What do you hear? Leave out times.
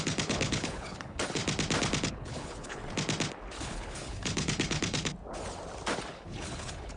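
Gunfire.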